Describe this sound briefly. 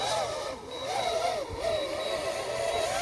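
DJI FPV drone's propellers and motors whining as it hovers low over its home point after a low-battery return-to-home.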